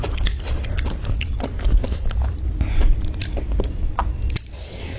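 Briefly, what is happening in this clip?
Close-miked chewing and biting of gobi paratha (cauliflower-stuffed flatbread).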